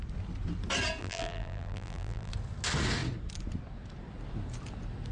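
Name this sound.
impact driver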